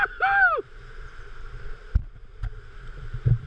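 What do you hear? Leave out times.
Fast whitewater rushing around a kayak.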